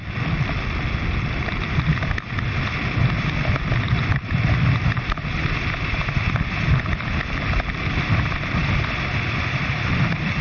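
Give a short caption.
Skeleton sled sliding at speed down an ice track, heard from onboard: the steel runners on the ice and the rushing air make a steady, loud rumble and hiss, with wind buffeting the microphone.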